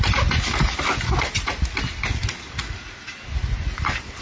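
Dog and chickens eating raw, uncooked rice off a sheet of cardboard: a quick run of small crunching and pecking clicks over a low rumble. The clicks thin out after about two and a half seconds and come again briefly near the end.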